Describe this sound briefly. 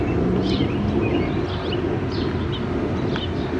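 Outdoor ambience: small birds chirping repeatedly over a steady low background rumble.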